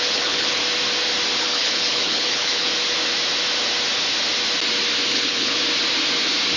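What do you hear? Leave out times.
Boeing 747-400's air-driven hydraulic pumps running hard on ground pneumatic air during a landing gear retraction test.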